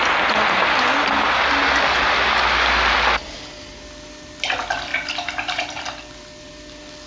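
A loud, dense crackling hiss, like pouring water or rain, with a few faint low notes under it, cuts off abruptly about three and a half seconds in. Then, over a quiet room, a quick run of about a dozen sharp clicks and clinks comes from a painter working a small paint pot and knife.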